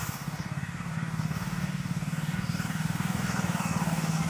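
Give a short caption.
A low, steady engine-like drone with a fast pulsing beat, growing slowly louder.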